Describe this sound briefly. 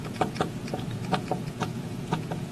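Marker tip tapping on a glass lightboard while words are written.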